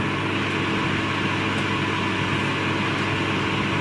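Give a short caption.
Steady fan-like machine hum in a workshop.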